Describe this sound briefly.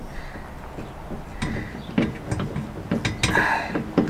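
Scattered light metal clicks and scrapes of Vise-Grip locking pliers working a small nut on a steel headache-rack mounting bracket, tightening it and checking that it is snug.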